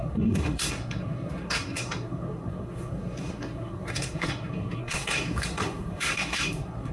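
Small metal clicks and clinks as a washer and nut are fitted by hand onto a bolt through the steel tube frame of a pull-up bar station. They come in scattered groups, with a dull knock about half a second in.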